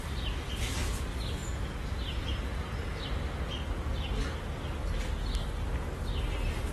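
Small birds chirping repeatedly, short high notes that drop in pitch, two or three a second, over a steady low background rumble.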